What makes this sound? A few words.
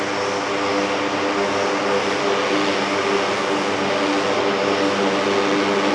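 turboprop aircraft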